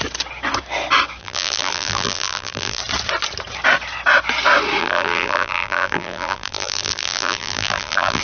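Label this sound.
dog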